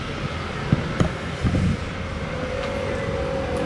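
Street traffic with scooter and car engines passing, a steady engine tone coming in about halfway through. A few sharp clicks about half a second in from a knife cutting through pineapple rind.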